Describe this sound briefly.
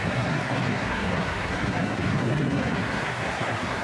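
Steady splashing of water from a floating pond aerator churning the surface of a trout pond.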